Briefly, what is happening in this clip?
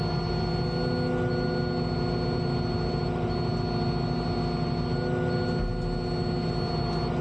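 Volvo EWR150E wheeled excavator's diesel engine running steadily under working load, with a steady hydraulic whine and a low rumble.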